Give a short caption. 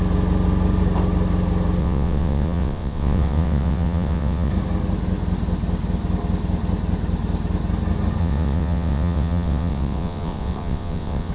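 Forklift engine running while carrying a strapped-up engine on its forks, its pitch rising and falling a few times as it moves.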